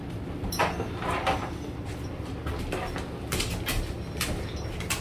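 Scattered light knocks and scuffs of a person and a large dog moving about on a laminate floor, about half a dozen short clicks over a low rumble of movement.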